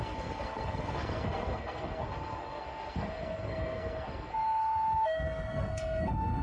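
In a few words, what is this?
level crossing alarm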